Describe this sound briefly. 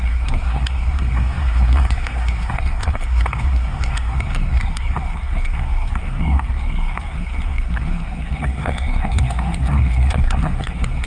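Touring motorcycle engine running steadily at low speed, a deep constant rumble, with wind buffeting the microphone.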